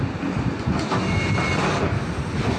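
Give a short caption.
Handling noise from hands working at a wooden balance case: rustling and light knocks.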